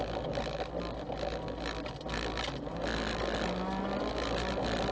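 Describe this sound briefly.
Honda CRX rally car's engine heard from inside the stripped cabin, its revs climbing and dropping again and again through gear changes and corners at stage speed, over steady road and gravel noise from the tyres.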